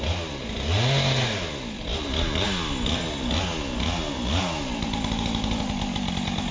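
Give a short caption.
Chainsaw revved up and down again and again, each rev rising and falling in pitch.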